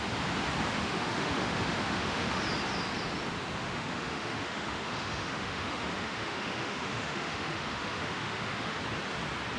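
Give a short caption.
Steady rush of a mountain creek's flowing water, an even hiss with no pauses.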